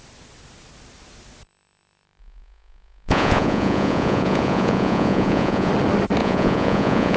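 Loud, steady hiss of old videotape playback with a low hum. It drops to near silence for about a second and a half around one and a half seconds in, then returns louder, with a single click a few seconds later.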